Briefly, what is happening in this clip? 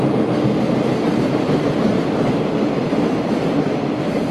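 Long container freight train's wagons rolling past, a steady rumble and clatter of wheels on the rails.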